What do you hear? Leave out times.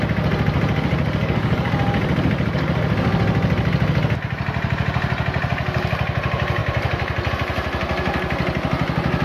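Kubota K75 hand tractor's single-cylinder diesel engine running steadily under way, with a rapid, even firing beat.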